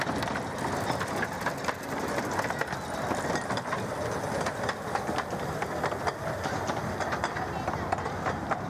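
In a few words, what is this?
steam train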